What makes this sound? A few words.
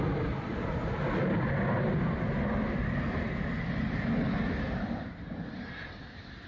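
fighter jet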